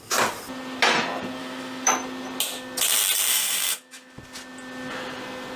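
A broken steel end mill tossed among metal machining chips: several sharp metallic clinks and a rattle in the first four seconds, one with a brief high ring. A low steady hum runs behind them.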